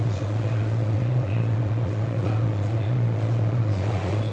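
A steady low hum, unchanging throughout, with a faint higher steady tone above it.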